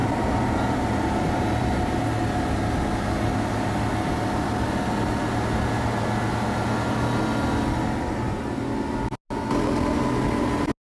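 Twin outboard motors of a passenger speedboat running steadily at speed, with water and wind rushing past. The sound cuts out suddenly twice near the end.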